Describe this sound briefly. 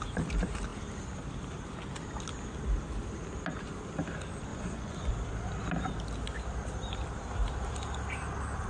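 Metal knife and fork clicking and scraping against a plastic plate as cooked chicken is cut and pulled apart, in scattered sharp ticks. Behind them a steady high insect drone runs on.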